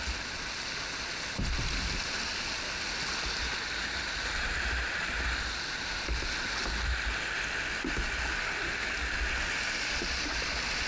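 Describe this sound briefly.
Rushing white water of river rapids around a kayak, a steady hiss, broken by a few short knocks.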